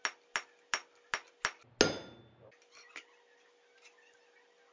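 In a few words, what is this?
hammer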